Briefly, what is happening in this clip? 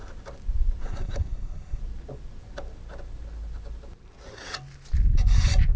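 Scratchy marking strokes on balsa wood, with small clicks as a square is set against the wood and moved.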